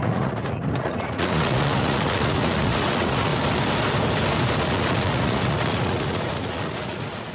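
Rushing water, a dense steady rush that cuts in suddenly about a second in and fades away near the end. Before it there is a low hum.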